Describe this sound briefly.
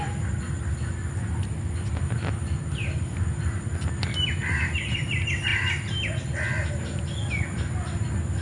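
Birds calling.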